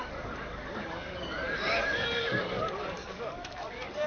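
A horse whinnying once, about halfway through, with a wavering call that is the loudest sound, over the chatter of a crowd's voices.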